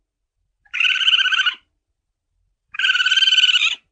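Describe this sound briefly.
Asian palm civet calls played as a hunting lure.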